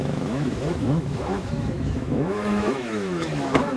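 Stand-up jet ski engine revving up and down over and over as the rider blips the throttle, its pitch rising and falling faster toward the end. A single sharp knock comes near the end.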